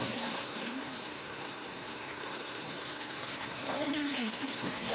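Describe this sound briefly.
Thick tom yum paste sizzling in a stainless steel pot, with a steady hiss.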